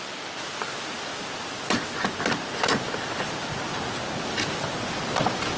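Sharp clicks and knocks of plastic on plastic as the recoil starter pulley is seated in the leaf blower's starter housing: three in quick succession about two seconds in, another a few seconds later, then fainter ones. Wind rumble on the microphone builds near the end.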